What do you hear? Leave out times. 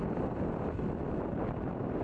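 Wind buffeting the microphone: a steady, loud low rumble with hiss.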